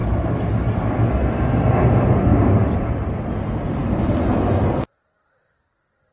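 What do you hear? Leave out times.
Jet airliner passing overhead.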